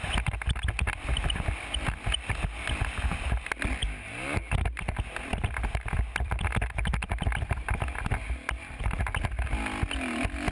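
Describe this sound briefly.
Dirt bike engine revving up and down as the bike is ridden around a motocross track, buried in heavy wind buffeting on a helmet-mounted camera's microphone.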